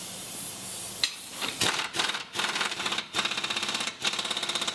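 Impact wrench hammering as it runs down the 22 mm lower control arm bolts into the threaded subframe, starting about a second in with several short bursts and then a longer run near the end.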